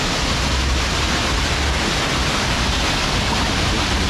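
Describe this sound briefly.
Steady hiss of water spraying and falling among wet garden foliage.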